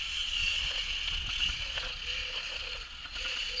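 LEGO Technic XL motor and its gear train driving a trial-truck model up a rough slope, giving a steady high-pitched whine that fades in the second half.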